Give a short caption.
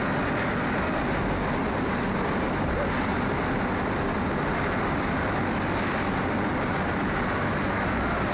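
Loud, steady running noise from aluminium dross processing machinery.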